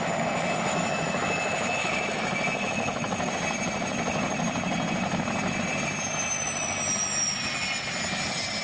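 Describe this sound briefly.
PZL-Świdnik Mi-2 helicopter's twin turboshaft engines and rotor running as it sets down on grass.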